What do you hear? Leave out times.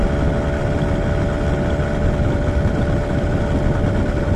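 Motorized bicycle's small engine running steadily while cruising.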